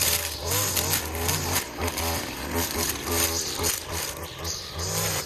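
Gas-powered string trimmer running and revved up and down in short bursts, its line cutting through the leafy stems of a bush.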